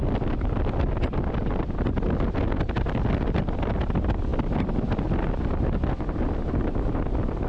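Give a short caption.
Bass boat's outboard motor running at speed across calm water, with heavy wind rush on the microphone.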